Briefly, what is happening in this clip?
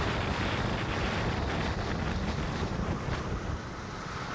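Rental kart's engine running at racing speed, heard onboard under heavy wind buffeting on the camera microphone.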